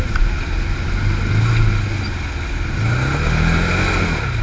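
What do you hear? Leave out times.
Off-road side-by-side engine revving up and falling back several times at low speed on a rough trail.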